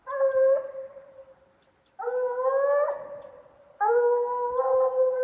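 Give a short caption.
Redbone hounds baying on a mountain lion's track: four long, drawn-out bawls.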